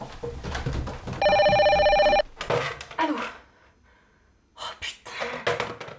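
Telephone ringing: one ring about a second long, one and a half seconds in. It is followed by a few knocks and clatters, a short silence, then another run of quick knocks.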